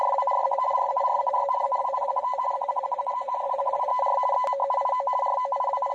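Radioteletype (RTTY) data signal from the German Weather Service's broadcast on 10100.8 kHz, heard through an ATS-20 receiver in USB: two tones about 450 Hz apart alternating rapidly in a continuous warble. A brief click about four and a half seconds in.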